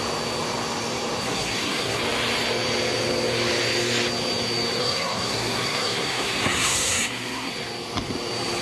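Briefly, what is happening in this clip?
Bissell vacuum cleaner running steadily through its hose wand with a high whine, sucking paper petals and glitter confetti off a shag rug. Its note and level shift a few times as the airflow changes, and scattered short clicks and rattles come as pieces go up the hose.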